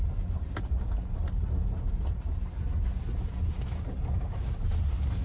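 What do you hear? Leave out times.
Inside a vehicle's cabin on a dirt and gravel road: a steady low rumble of engine and tyres, with a few sharp clicks scattered through it.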